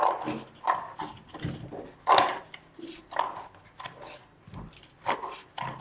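Scissors cutting through an egg carton: a string of crunchy snips, roughly one every half second to a second.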